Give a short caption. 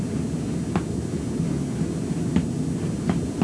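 Steady low room rumble, with a few faint short ticks scattered through it.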